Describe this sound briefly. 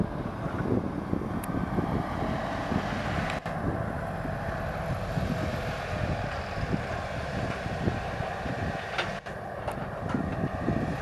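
Fahr M1000 combine harvester running as it moves off along the field: a continuous mechanical rumble with a steady hum, and wind buffeting the microphone.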